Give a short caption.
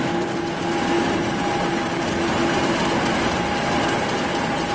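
Four British Rail Class 50 diesel-electric locomotives, each with an English Electric 16-cylinder engine, running in multiple and passing slowly.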